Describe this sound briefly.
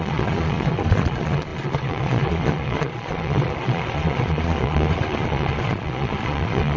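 Wind rushing over the microphone of a bicycle-mounted camera at about 25 mph, mixed with the tyres rolling on the road.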